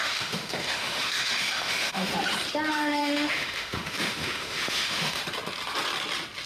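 Latex modelling balloons squeaking and rubbing as they are twisted by hand into balloon animals. There are scattered rubbery squeaks and crinkles, with one clear pitched squeak about two and a half seconds in.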